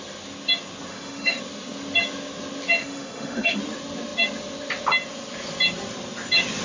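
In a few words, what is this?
patient monitor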